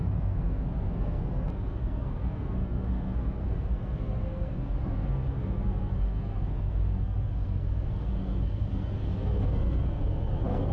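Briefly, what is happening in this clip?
Ngong Ping 360 cable car gondola running: a steady low rumble and hum.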